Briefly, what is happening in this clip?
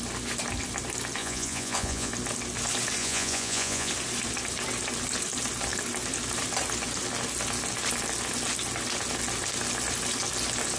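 Fish fillets coated in flour and semolina sizzling in hot oil in a frying pan.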